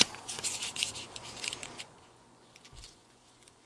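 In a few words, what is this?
plastic bag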